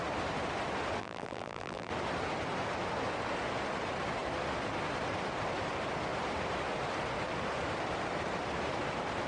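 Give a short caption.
River water rushing and splashing over rocks in a small cascade of rapids, a steady, unbroken rushing.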